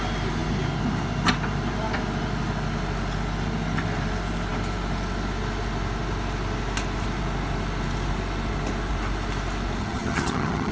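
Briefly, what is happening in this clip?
Caterpillar backhoe loader's diesel engine running steadily under load as the backhoe digs, with scattered knocks and clanks.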